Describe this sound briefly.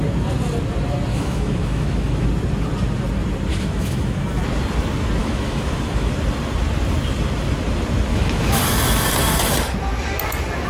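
Street traffic ambience.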